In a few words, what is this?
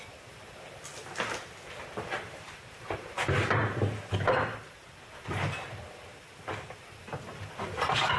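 handling clatter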